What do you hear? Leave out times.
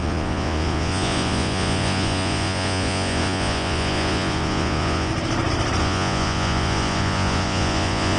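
Heavy truck's diesel engine running steadily as it hauls a precast concrete girder on a multi-axle trailer, a continuous low drone with steady engine tones. A couple of brief sharp clicks come late on.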